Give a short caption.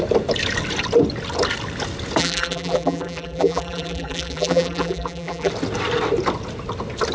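Water sloshing and dribbling in a plastic bait bucket as hands and a tool work in it, with irregular small splashes and clatters.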